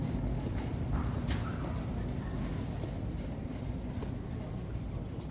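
Shopping cart rolling over a concrete warehouse-store floor: a steady low rumble with a few light rattles and clicks.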